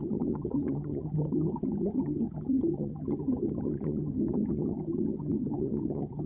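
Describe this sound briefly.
Muffled underwater ambience picked up by a submerged camera.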